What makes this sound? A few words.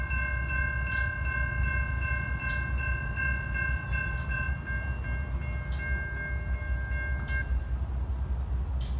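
train horn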